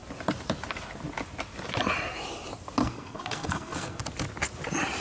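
Scattered small plastic clicks and taps from hands working a trim clip on a car's door panel, with rubbing and rustling between them and one sharp click about three seconds in.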